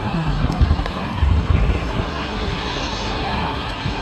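Steady low rumble of distant engine noise, with a little wind on the microphone.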